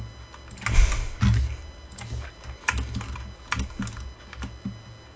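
Computer keyboard keys being pressed in irregular clusters, a few clicks a second, with a heavier knock about half a second in.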